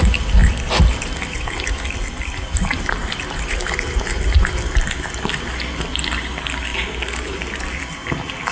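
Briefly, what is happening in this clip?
Two cats eating sushi rolls off plates: close, wet chewing, licking and smacking with scattered small clicks.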